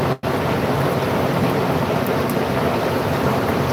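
Steady loud rushing noise with a faint low hum, cutting out completely for a split second about half a second in.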